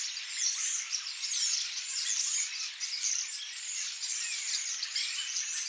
Sound effects > Animals
An recording of common starling. Edited in RX11.